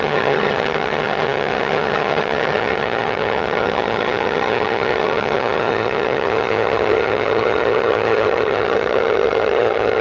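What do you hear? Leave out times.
060-EA electric locomotive running light through the yard.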